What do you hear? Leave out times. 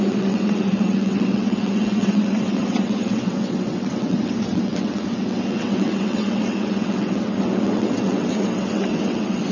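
A steady low mechanical hum, with a few faint clicks scattered through it.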